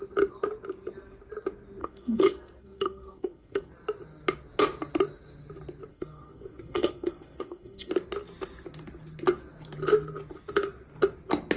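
Irregular plastic clicks and taps from handling a wall-mounted soap dispenser as it is closed up after opening it with its key, with sharper snaps about five seconds in and just before the end.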